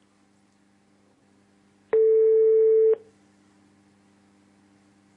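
Telephone ringback tone heard down the phone line: one steady beep about a second long, a little over one and a half seconds in, over a faint line hum. It means the call is ringing at the other end, not yet answered.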